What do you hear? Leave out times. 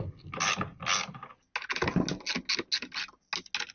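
Hand ratchet with a 10 mm socket clicking in quick runs as bolts holding the pool pump's motor to its housing are backed out, in bursts with short pauses between.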